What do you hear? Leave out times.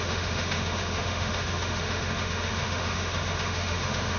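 An engine running steadily at one constant speed: a low, even drone that does not rise or fall.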